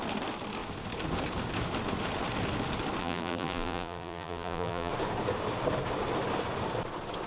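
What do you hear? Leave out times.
Heavy rain pelting the windscreen and metal body of a parked campervan, heard from inside: a dense, steady patter of countless drops.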